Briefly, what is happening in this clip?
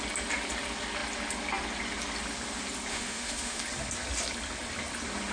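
Hot oil sizzling steadily in a wok as pressed taro root (arbi) patties deep-fry, with small scattered crackles.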